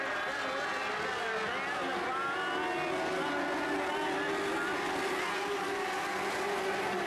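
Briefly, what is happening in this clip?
Several Mod Lite dirt-track race cars' engines running at racing speed, the pitch of the pack rising and falling as the cars accelerate and lift.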